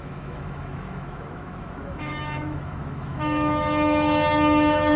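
EMD WDP4D diesel-electric locomotive approaching under power with its diesel engine running, sounding its air horn: a short blast about two seconds in, then a long, louder blast from about three and a half seconds in.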